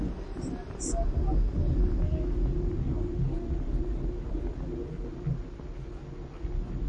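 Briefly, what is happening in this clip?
A steady, loud low rumble with muffled, unintelligible voice-like sounds over it.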